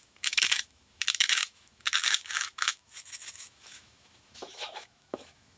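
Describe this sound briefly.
A utensil scraping and tapping against a stainless steel mixing bowl as flour and water are stirred into pizza dough: a string of sharp clicks and short scrapes.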